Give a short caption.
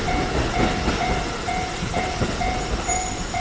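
A Japanese level-crossing warning bell rings in quick, evenly repeating dings.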